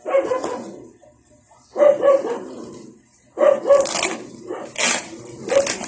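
A dog barking in short bursts, four or five times, over the crinkling and tearing of thin black plastic wrapping being pulled open by hand.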